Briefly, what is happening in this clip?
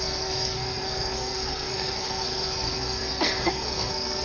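Steady calling of insects, crickets among them.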